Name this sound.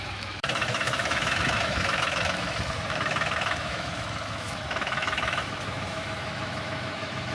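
tractor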